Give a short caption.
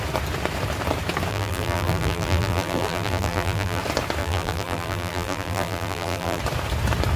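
Heavy rain falling steadily: a constant hiss of rain on the water and ground, dotted with many sharp, close drop hits.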